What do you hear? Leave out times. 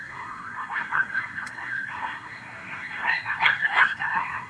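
A band of coyotes howling together: many overlapping high, quickly wavering calls.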